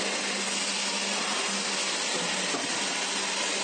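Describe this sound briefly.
Roof-sheet crimp curving machine running steadily, its motor humming while the crimping rollers work a colour-coated metal sheet into a curve, over a dense hiss.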